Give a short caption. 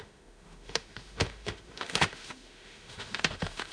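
Irregular clicks, knocks and rustling of things being handled and moved about, with no clear rhythm.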